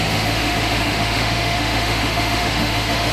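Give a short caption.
1964 Ford Falcon's 289 cubic-inch small-block V8, with a Comp Cams 270S solid-lifter camshaft and Porter mufflers, idling steadily at about 650–700 rpm.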